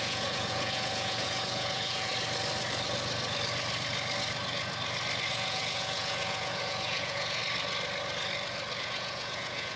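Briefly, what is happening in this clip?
A freight train rolling by close, locomotive and cars on the rails.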